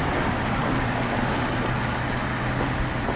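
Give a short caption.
Car driving slowly on a wet cobbled street, its engine giving a steady low hum.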